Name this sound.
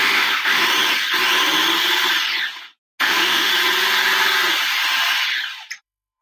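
blender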